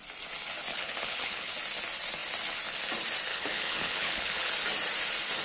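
Fresh curry leaves sizzling loudly as they hit hot oil in a kadai with a tempering of garlic, urad dal, mustard, cumin and dried red chillies; the sizzle builds over the first second, then runs steady while a spoon stirs the pan.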